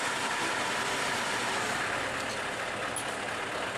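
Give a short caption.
Truck-mounted crane running steadily, its engine holding a timber wall panel on the hook.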